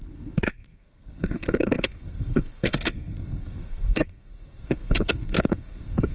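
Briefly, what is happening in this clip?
Home-made GoPro rig knocking and scraping against the borehole wall as it is lowered down the shaft: rapid irregular knocks and scrapes over a low rumble.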